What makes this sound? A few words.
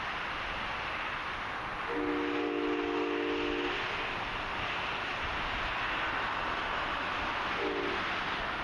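horn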